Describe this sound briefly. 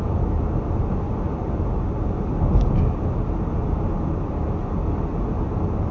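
Car cruising at highway speed: a steady low rumble of tyre and road noise.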